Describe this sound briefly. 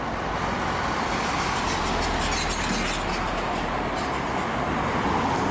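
Road traffic on a busy street.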